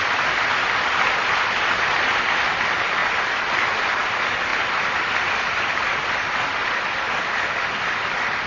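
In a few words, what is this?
applause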